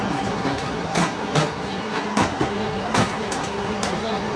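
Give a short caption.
Steel square tubing handled and set down on a steel welding table.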